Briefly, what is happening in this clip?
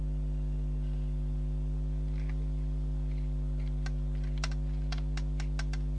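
Steady low electrical mains hum.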